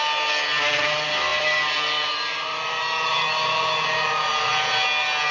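Angle grinder with a cutting disc running and cutting through sheet steel: a steady whine that shifts a little in pitch as the disc works the metal.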